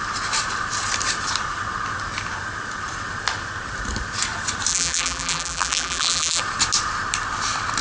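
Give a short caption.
Origami paper being folded and pressed by hand: irregular crisp crinkles, rustles and short scrapes as fingers run along the creases, over a steady faint background noise.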